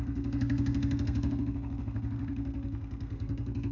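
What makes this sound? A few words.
motorcycle engine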